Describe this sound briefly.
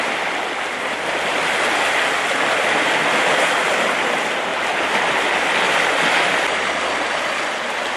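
Sea waves washing against a rocky shore, a steady rushing noise.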